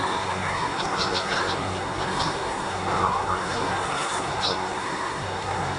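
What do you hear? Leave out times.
Small birds chirping in short high notes.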